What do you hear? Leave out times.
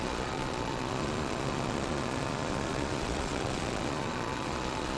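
Motor and propeller of a small aircraft running steadily, heard up close from a camera on board, over a continuous rushing noise.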